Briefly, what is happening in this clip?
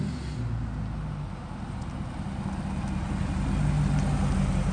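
Lifted Ford F-250 Super Duty pickup's diesel engine running as the truck drives up and passes close by.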